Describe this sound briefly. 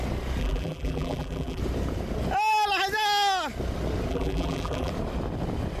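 Motorbike running on the move, with wind buffeting the microphone over a low, steady engine drone.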